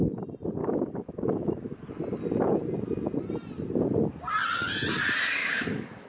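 A car going fast past on the street, its rumble mixed with wind and handling noise on a moving phone's microphone; a higher rushing sound with a faint rising whine comes in near the end.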